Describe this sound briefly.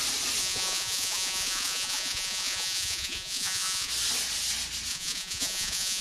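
Walls being sanded by hand with sandpaper by two people: a continuous scratchy rubbing of abrasive paper strokes against the wall surface.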